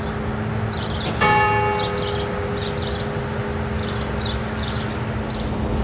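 A single church bell stroke about a second in, faint: its higher ringing dies away within about a second while the lower hum of the bell rings on.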